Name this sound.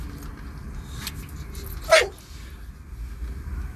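dog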